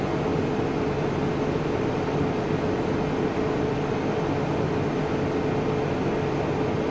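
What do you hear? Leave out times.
Steady mechanical hum over an even hiss, with a constant mid-pitched tone, unchanging throughout.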